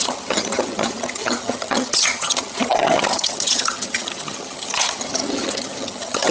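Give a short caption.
Close-miked eating of soft snack cakes.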